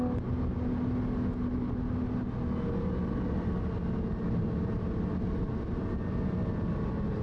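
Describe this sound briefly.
Car engine heard from inside the cabin while driving hard on a racetrack, its note holding steady and stepping to a new pitch a few times, over constant road and tyre noise.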